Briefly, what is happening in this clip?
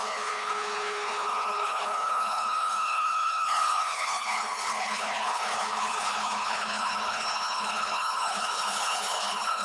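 Several fire-apparatus sirens sounding at once, slow rising-and-falling wails overlapping with fast yelping sweeps, loud throughout as the fire vehicles pull out one after another.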